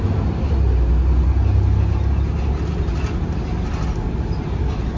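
Volvo B7RLE single-deck bus's diesel engine, heard from inside the bus as a loud low drone while it drives. The drone eases off about halfway through.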